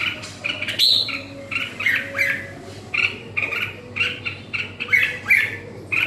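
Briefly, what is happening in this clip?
Red-whiskered bulbul singing, a steady string of short, quick chirping phrases.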